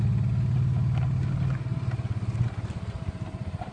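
Engine of a small open vehicle running as it drives along, with a steady low hum that drops in level about two seconds in.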